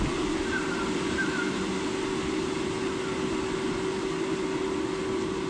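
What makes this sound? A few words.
ambient noise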